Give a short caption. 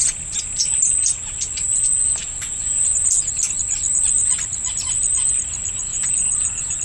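A steady, high-pitched insect trill that pulses evenly.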